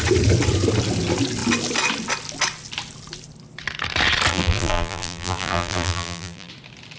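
Water gushing hard from a faucet into a sink. About three and a half seconds in it gives way to sharp cracking and breaking of ceiling plaster around a stuck plunger, which dies away near the end.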